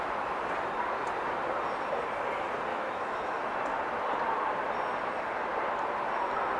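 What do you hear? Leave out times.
Steady busy-street ambience: a murmur of distant voices mixed with traffic noise.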